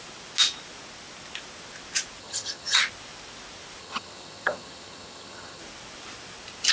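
Light, scattered clicks and taps of small metal parts being handled: a steel rod in an aluminium linear-bearing block and a toothed aluminium pulley. The sharpest click comes about half a second in.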